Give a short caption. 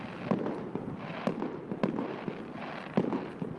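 Aerial firework shells bursting.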